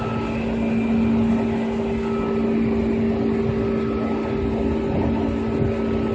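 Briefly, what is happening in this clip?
Seibu 2000 series electric train running along the line, heard from on board.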